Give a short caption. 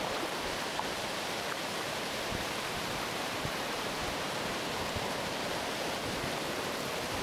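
Surf breaking and foaming over shallow sand: a steady, even rush of water with no pause.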